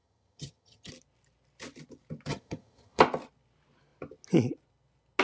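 Food processor with a slicing blade shredding cabbage: a faint low hum under a string of short clatters and knocks as wedges are pushed down the feed chute, the loudest about halfway through.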